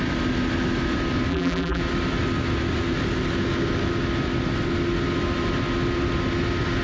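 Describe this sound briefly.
Kawasaki ZX-14R's 1441 cc inline-four running at a steady engine speed while riding, its even engine note under a loud rush of wind noise.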